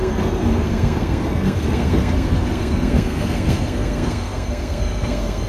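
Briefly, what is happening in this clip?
Passenger coaches of a Thello train rolling past on the station track: a steady deep rumble of wheels on rail.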